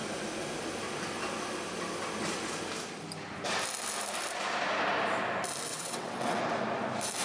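Electric arc welding on a metro car's steel frame: a sharp crackling sizzle that comes in three spells, starting about halfway through and again near the end, after a steady workshop hiss.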